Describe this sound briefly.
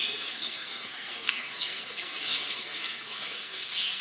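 Forest birds chirping.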